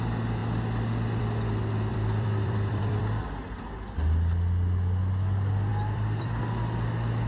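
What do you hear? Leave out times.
Heavy diesel engines running and revving: first a FUSO dump truck's engine as it tips its bed.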